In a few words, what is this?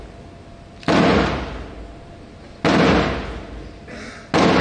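impacts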